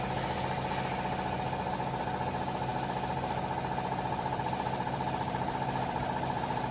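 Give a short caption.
Vertical hydraulic clothes baler's electric motor and pump running with a steady hum and a higher whine.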